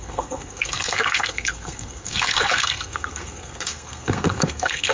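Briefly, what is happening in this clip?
Hands scrubbing and squeezing slippery eels in a metal basin of foamy water: irregular splashes and sloshing as they are washed clean of their slime.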